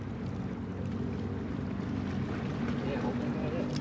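A motor drones steadily and low throughout, over a haze of wind noise.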